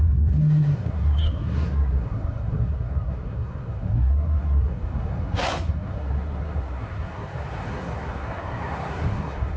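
Wind rumbling over the microphone of a camera riding on a moving bicycle, over city street traffic, with a short sharp rattle about halfway through.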